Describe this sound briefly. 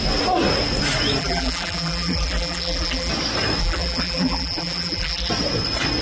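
A steady high insect drone, with rustling and knocking from green bananas being pushed into a woven plastic sack.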